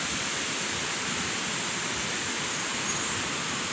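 Steady, even rushing noise with no distinct events in it, like running water in the background.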